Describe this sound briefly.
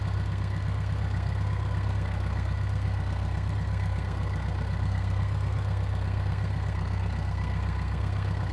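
BMW K100's inline four-cylinder engine idling steadily while its intake vacuum is read on a manometer to balance the throttle bodies.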